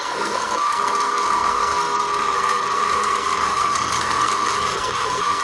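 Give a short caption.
CNC mini mill running, its spindle turning a quarter-20 tap drill at 1200 rpm with a steady whine.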